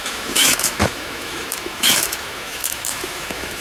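Ferro rod struck with a steel striker, several short rasping scrapes about a second apart, throwing sparks onto fatwood shavings until they catch.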